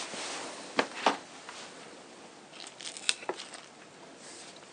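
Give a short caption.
Someone biting into and chewing crisp fresh salad leaves.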